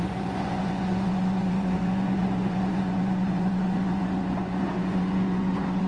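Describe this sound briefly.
Ditch Witch SK900 mini skid steer's engine running steadily at a constant high pitch while the machine digs rocky soil.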